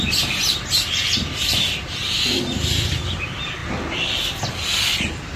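Common mynas chattering in a tree: many short, overlapping calls from several birds at once, over a low steady rumble.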